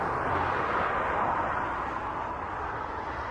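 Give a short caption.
Jet airliner engines at taxi power: a steady jet whine over a rumble, swelling and fading as the aircraft rolls past.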